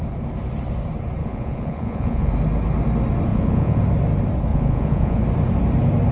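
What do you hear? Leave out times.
Solaris Urbino 18 articulated bus heard from inside the passenger cabin: engine and drivetrain running.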